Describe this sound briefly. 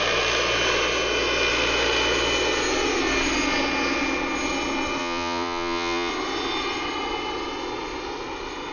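Electric RC scale model of an Aerospatiale SA-315B Lama helicopter flying past: the rotor noise blends with the steady high whine of an onboard Benedini sound module imitating the turbine.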